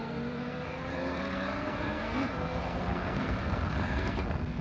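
Benelli TNT899's inline three-cylinder engine pulling as the motorcycle accelerates, its pitch climbing steadily. The pitch dips briefly at a gear change about two and a half seconds in, then climbs again.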